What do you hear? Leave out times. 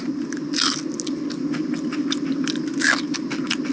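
Crunching and chewing of a crispy pan-fried trout tail: scattered crisp crunches.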